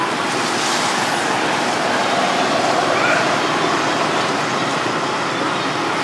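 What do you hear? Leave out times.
Steady outdoor rushing noise, like wind or distant traffic, with a few faint, short high chirps.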